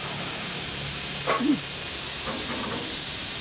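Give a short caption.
A steady, loud, high-pitched hiss that doesn't change throughout.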